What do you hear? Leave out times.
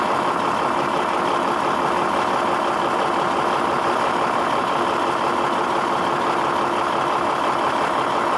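Diesel engine of a 1994 International 2574 dump truck running steadily while it drives the hydraulic hoist that raises the dump body.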